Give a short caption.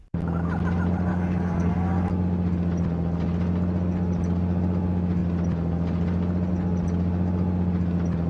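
A truck engine sound, a loud steady low hum that does not change in pitch.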